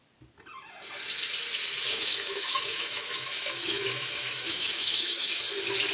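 Bathroom sink faucet turned on about a second in, its stream of running water splashing steadily over a fountain pen nib section held under it to rinse out ink.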